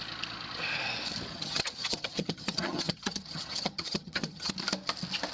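A freshly landed kingfish (narrow-barred Spanish mackerel) thrashing on a fiberglass boat deck. From about one and a half seconds in, its tail beats a rapid, irregular drumming of slaps against the deck.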